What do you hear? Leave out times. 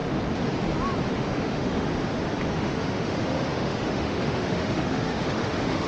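Ocean surf breaking on the shore in a steady, unbroken rush of waves, with wind on the microphone.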